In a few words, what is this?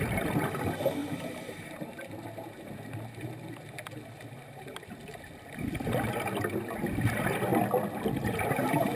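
water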